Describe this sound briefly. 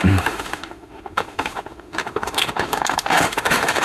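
Action-figure packaging being handled: a cardboard box insert and a clear plastic blister tray rustling and crinkling.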